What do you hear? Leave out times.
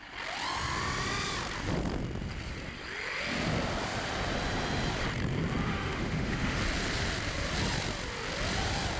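The four ZMX Fusion 2205 2300kv brushless motors and three-blade HQProp 5040 propellers of a 5-inch FPV racing quadcopter whine in pitch glides that rise and fall with throttle, over a rush of wind.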